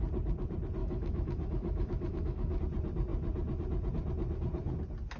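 Detroit Diesel DD15 inline-six diesel in a Freightliner Cascadia cranking on its starter without firing, with a steady rhythmic pulse of compression strokes, heard from inside the cab. The fuel is held off while the automatic compression test gauges each cylinder's compression from the cranking. The cranking stops near the end with a click.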